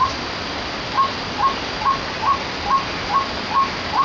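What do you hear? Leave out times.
White-breasted waterhen calling.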